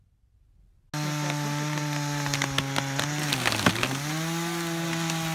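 Chainsaw cutting into a tree: the engine cuts in suddenly about half a second in at a steady high speed, its pitch sags briefly as it bogs down under load in the cut about halfway through, then picks back up. Sharp cracks and snaps of wood sound over it throughout.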